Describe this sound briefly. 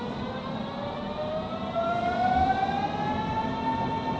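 Berlin S-Bahn electric train pulling out of a station.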